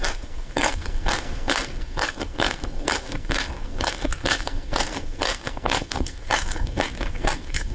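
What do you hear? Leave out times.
Passionfruit seeds and raw white sesame seeds crunching as they are chewed.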